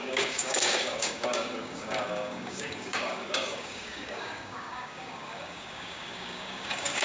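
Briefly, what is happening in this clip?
Clatter of a wooden floor loom being worked.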